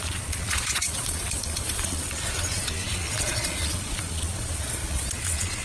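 A steady low rumble with no clear pitch, with a quick run of sharp clicks about a second in and a single sharp click near the end.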